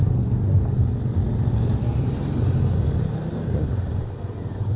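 Wind buffeting the microphone and road rumble while riding an electric kick scooter: a low, uneven rumble that eases off a little near the end.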